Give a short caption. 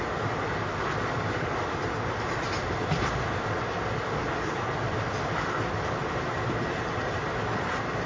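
Indian Railways express passenger coach running at speed, heard from inside at a barred window: a steady rush and rumble of wheels on rails with scattered clicks.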